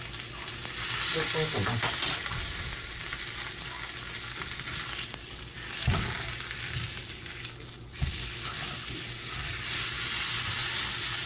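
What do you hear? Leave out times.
Dry-aged ribeye sizzling in hot fat in a cast-iron skillet, the hiss swelling and easing, with occasional clinks and scrapes of utensils against the pan as the steak is basted and turned.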